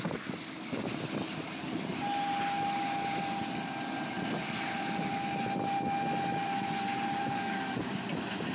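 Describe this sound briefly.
John Deere tractor running steadily while pulling a McHale round baler that is picking up and baling haylage, with repeated knocks from the baler over the engine.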